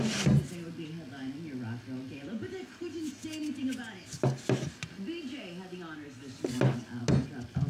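A steel bayonet in its scabbard knocking against a wooden workbench as it is set down and shifted: three pairs of sharp knocks, each pair about half a second apart, the first right at the start, then about four seconds in and near the end.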